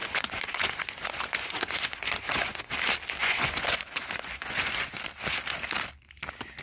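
Tissue paper and clear plastic packaging crinkling and rustling as hands dig through them and draw out paper frames, dying away about six seconds in.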